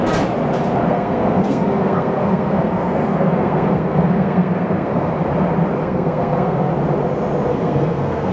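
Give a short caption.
Running noise of a Nagoya subway 5050 series train heard inside the car: a steady rumble of wheels on rail.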